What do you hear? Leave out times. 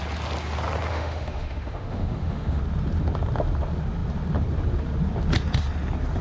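Truck engine running, heard from inside the cab as a steady low hum.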